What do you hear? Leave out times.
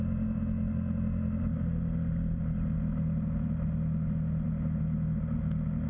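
KTM 390 Duke's single-cylinder four-stroke engine running steadily at road speed.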